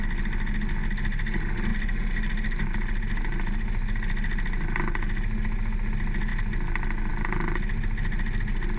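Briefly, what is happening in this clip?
ATV engine idling steadily while the machine stands still.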